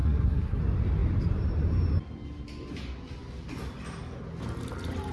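Water swirling and splashing in a nail-salon pedicure foot basin, a quiet steady hiss with small splashes. It follows a louder low rumble that cuts off abruptly a little over one and a half seconds in.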